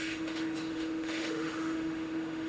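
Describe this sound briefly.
A steady hum with a few small clicks and handling noises.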